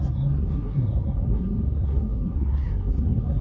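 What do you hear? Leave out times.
Car engine idling, a low steady rumble heard from inside the cabin, with a few faint small clicks.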